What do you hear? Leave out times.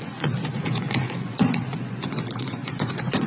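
Computer keyboard being typed on.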